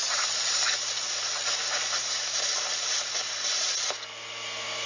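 Plasma cutter cutting through a truck's steel cross member: a loud, steady hiss of the arc and air, which drops to a quieter hiss about four seconds in.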